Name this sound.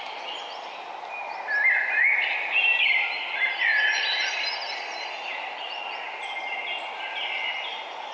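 songbird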